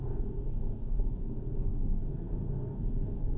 Abandoned metallic watertower. Recorded with geophone
Daugavpils novads, Latgale, Latvija, 31 July 2020